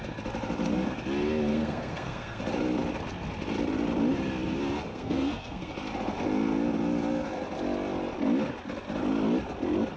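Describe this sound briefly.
Dirt bike engine running under throttle, revving up and falling back over and over.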